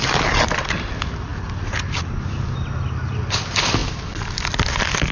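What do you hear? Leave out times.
Dry coconut-palm frond and sheath material crackling, rustling and snapping in irregular bursts as it is pulled and broken off the crown by hand.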